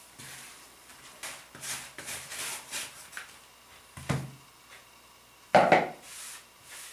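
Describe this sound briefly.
Hands kneading and squishing soft, sticky yeast dough in a plastic bowl, with a few knocks of the plastic bowl against the table.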